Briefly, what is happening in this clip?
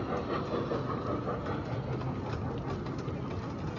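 Small trackless tourist road train driving slowly past, its motor running with a steady low hum.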